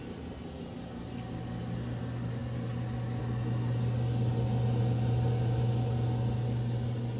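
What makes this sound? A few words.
machine hum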